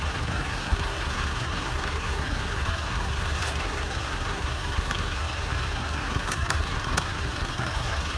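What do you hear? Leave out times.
Lavatory service truck's engine idling steadily.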